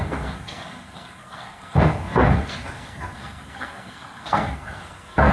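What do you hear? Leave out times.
Two young goats butting heads.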